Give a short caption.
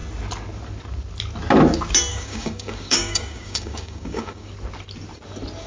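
Eating by hand: chewing and mouth sounds, with fingers working rice against stainless-steel thali plates and scattered small clinks and knocks of steel dishes over a steady low hum.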